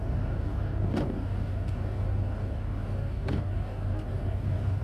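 A Range Rover's split tailgate being shut: two solid thuds, about a second in and again about three seconds in, over a steady low hum.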